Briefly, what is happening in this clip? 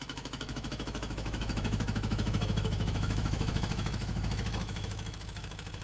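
Jackhammer breaking out old concrete footings, hammering rapidly and steadily.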